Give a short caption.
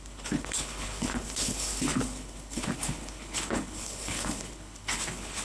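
Footsteps on wooden plank floors.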